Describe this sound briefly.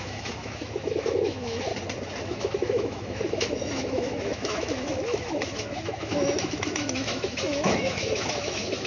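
A flock of domestic pigeons cooing continuously in low, wavering calls, with a few sharp taps among them.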